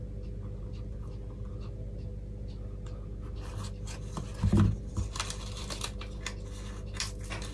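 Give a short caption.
Paper rustling and crinkling as paper flower petals are pinched and shaped by hand, over a steady low hum.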